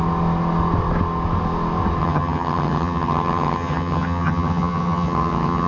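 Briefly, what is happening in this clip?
Speedboat engines running steadily at cruising speed, one constant pitch, over the rush of the hull and wake through the water.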